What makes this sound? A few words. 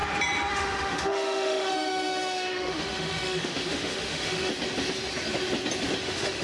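freight train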